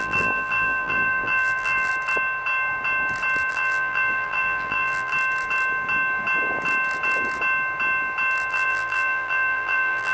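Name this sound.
crossing bell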